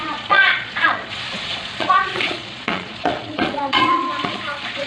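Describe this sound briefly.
Metal spoon stirring and scraping spice paste and palm sugar frying in oil in a wok: a steady sizzle under repeated scraping strokes of the spoon on the pan, a few of them with a brief squeak.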